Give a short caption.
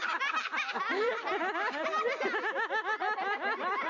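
A group of monkeys chattering: many rapid, high squeaky calls overlapping in a continuous run.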